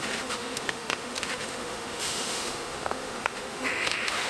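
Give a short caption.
Loud, steady buzzing of a honeybee swarm disturbed from its cluster on a tree, with sharp snaps and rustles of loppers cutting through leafy branches scattered through it.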